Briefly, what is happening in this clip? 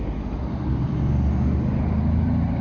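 Heavy diesel tractor-trailers hauling snow-loaded dump trailers drive past.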